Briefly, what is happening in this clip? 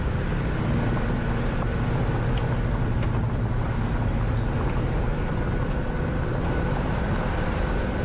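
An off-road 4x4's engine running steadily while its tyres roll over a dirt and gravel trail, heard from a hood-mounted camera.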